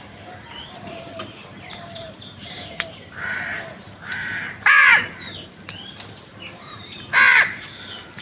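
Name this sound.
crow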